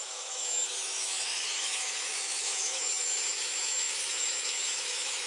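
Abrasive cut-off (chop) saw grinding through an iron bar: a harsh, steady grinding hiss with a thin high whine from the spinning disc. Near the end the whine starts to drop in pitch as the saw runs down.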